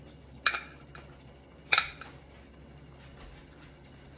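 Metal kitchen tongs clicking twice, a little over a second apart, with a short metallic ring, as chicken thighs are set into a stainless steel pan. A faint low hum runs underneath.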